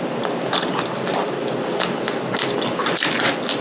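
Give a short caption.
A person eating close to the microphone: chewing with lip smacks and sharp crunches at uneven intervals.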